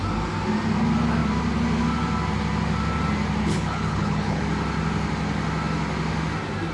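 SDLG wheel loader's diesel engine running under load as the machine reverses, building about half a second in and easing near the end, with its reversing alarm beeping faintly over it.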